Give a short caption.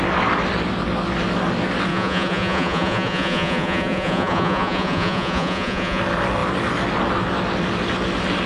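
Paramotor trike's engine and propeller running steadily in cruising flight: an even drone with a steady hum.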